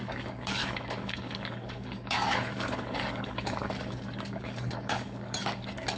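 A utensil stirring chunks of squash and pork cracklings in a thick coconut-milk sauce in a metal pot, with irregular clinks and scrapes against the pot, over a low steady hum.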